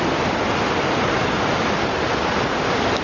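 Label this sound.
river rapids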